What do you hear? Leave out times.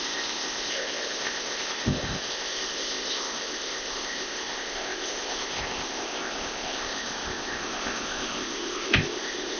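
ILIFE V50 Pro robot vacuum cleaner running on a laminate floor with a steady whirring noise.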